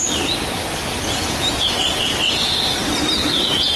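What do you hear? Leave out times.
Small songbird singing: several phrases of quick, high repeated notes.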